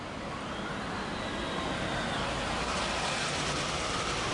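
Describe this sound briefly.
A vehicle passing by on a city street.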